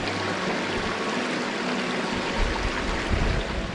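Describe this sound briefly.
Steady rushing of flowing creek water.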